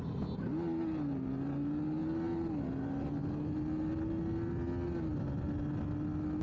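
Motorcycle engine pulling hard at road speed, its note climbing and then dropping at each upshift, about a second and a half, two and a half and five seconds in, over heavy wind rush on the microphone.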